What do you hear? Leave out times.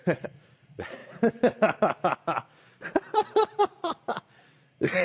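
Laughter: quick, pitched bursts of voice in several bouts.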